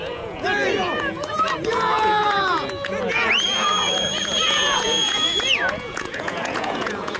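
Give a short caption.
A referee's whistle blowing the play dead.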